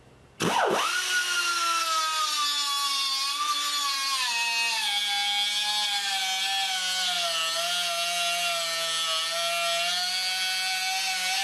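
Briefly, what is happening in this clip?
Handheld cutoff tool with a thin abrasive wheel grinding a groove along a crack in cast iron.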